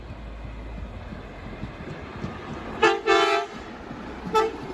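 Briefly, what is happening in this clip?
Bus-type rail inspection car approaching and passing, its engine running and wheels rumbling on the rails.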